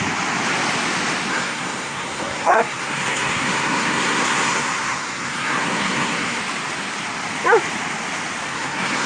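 Steady wash of surf breaking on the beach, with a dog giving two short barks, one about two and a half seconds in and one about seven and a half seconds in.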